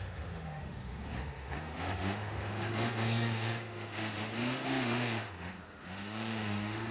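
Off-road 4x4 engine revving up and down under load, with bursts of rushing hiss over it that peak about halfway through and dip briefly near the end.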